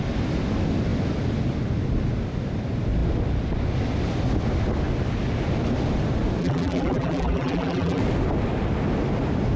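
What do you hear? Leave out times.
Ocean surf breaking and washing over shoreline rocks in a steady rush, with wind rumbling on the microphone.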